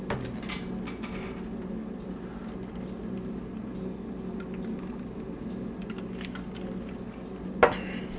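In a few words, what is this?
hum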